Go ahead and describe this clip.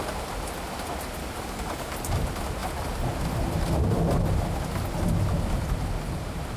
Morning Medium Storm - Atmosphere With Thunders
Recorded with:
Rode NTG3
Tascam DR40X